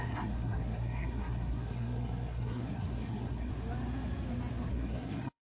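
Steady low rumble of a van driving, heard from inside the cabin, with faint voices in the background. The sound cuts off abruptly about five seconds in.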